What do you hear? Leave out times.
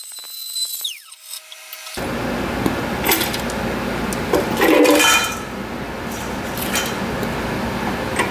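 Bateerun tabletop blender running with a laptop CPU inside, the hard piece clattering against the jar with sharp clacks. The whole chip is not breaking up; it needs cutting into pieces first.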